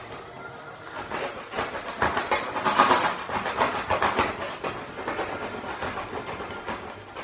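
Paint strokes scraping and dabbing on a stretched canvas: a quick, irregular run of short scratchy strokes, loudest about three seconds in.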